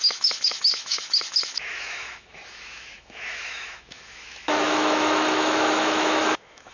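Hand pump inflating an inflatable paddle board in sped-up footage: a quick run of pumping strokes with high squeaky chirps, then a louder steady sound with a single steady tone for about two seconds midway.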